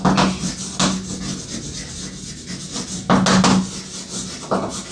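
Chalk writing on a blackboard: scratchy strokes and taps come in short runs with pauses between them, the loudest group a little after three seconds in.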